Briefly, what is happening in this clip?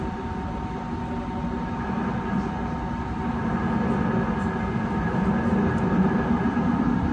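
Airbus A320neo jet engines heard from inside the cabin while taxiing: a steady hum with several steady tones over a low rumble.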